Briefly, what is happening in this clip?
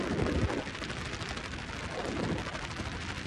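Helicopter in flight with a rapid rotor chop and heavy wind rushing over the microphone of a phone held out of the window.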